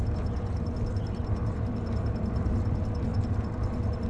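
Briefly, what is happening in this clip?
Wind rumbling on the microphone of a camera riding along on a moving electric bike, with a steady faint whine underneath.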